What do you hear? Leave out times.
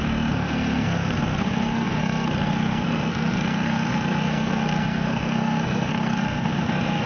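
Small dirt-track race car's engine heard from on board, running steadily with its pitch rising and falling gently as it goes around the oval.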